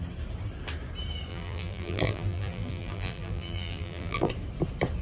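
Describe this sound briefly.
A handful of sharp clicks and clinks of a metal spoon against a glass bowl and the burgers as chopped green chiles are spooned out. Under them, a faint, steady chorus of crickets and other insects chirping.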